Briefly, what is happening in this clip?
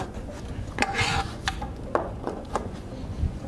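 Pipe columns being pushed by hand, one after another, into the compression-fitted couplings of a plastic platen.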